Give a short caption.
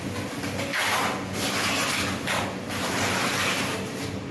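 Trowel scraping adhesive onto a rough concrete wall: about half a dozen short scraping strokes at uneven intervals.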